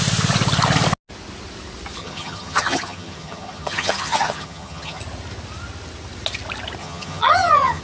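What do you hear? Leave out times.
Shallow water trickling and splashing as a hand gropes through a paddy-field ditch for crabs, preceded by a rising rustle.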